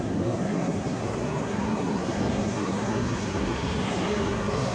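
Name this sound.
steam vent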